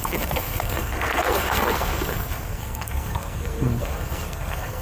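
Freshly caught catfish handled on grass: a few quick slaps in the first second as it flaps, then a short rustle of grass as it is gripped and lifted.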